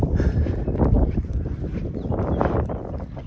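A hiker walking on a wet, muddy mountain trail: uneven footsteps with rumbling noise on the microphone, which fades near the end.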